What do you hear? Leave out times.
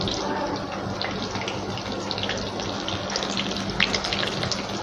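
Batter-coated onion ring pakoras deep-frying in hot oil in a wok: a steady sizzle full of fine, dense crackles.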